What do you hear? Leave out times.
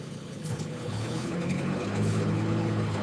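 Green John Deere tractor's engine idling steadily, heard from inside the cab.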